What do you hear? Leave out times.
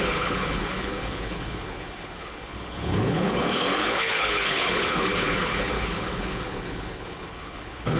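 2017 Ford Mustang GT's 5.0 V8 on its factory stock exhaust.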